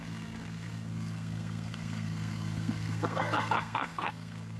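Splashing in a muddy puddle as a toddler falls into the water, a quick run of splashes about three seconds in, over a steady low hum.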